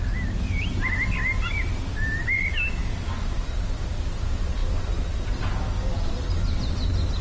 ambience in the yard captured by recorder on the table. serene atmosphere of sunny summer afternoon. birds chirping on the trees around and in the distant forest. neighbor drilling with his tools. insects buzzing. rustle of a newspaper on the table. picking up a cup and fruits from the table. plane roar exactely every three minutes appart. clang of the chair body when adjusting. (roland r-07)